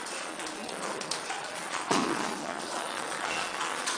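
Table tennis ball clicks: quick, sharp ticks of a ball bouncing on a table and off bats in a reverberant hall, with one louder thud about two seconds in.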